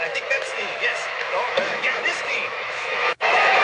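Hockey play-by-play commentary over arena background noise. The sound drops out for an instant a little over three seconds in and comes back louder.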